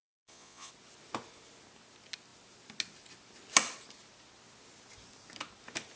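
Quick-Grip one-handed bar clamps being fitted and tightened over a glued corner block: scattered clicks and knocks of plastic clamp parts against wood, the loudest just after the middle.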